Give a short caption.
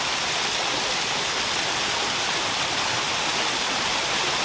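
Small forest waterfall cascading over rocks: a steady rushing and splashing of water.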